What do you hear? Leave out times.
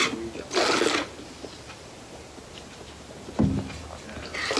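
A person drinking from a mug: several short bursts of gulping and breathing noise.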